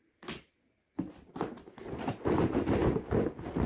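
A brief rustle, then from about a second in a dense run of knocks and scraping: loose phones shifting and rattling against each other inside a cardboard shipping box as the box is tilted and handled.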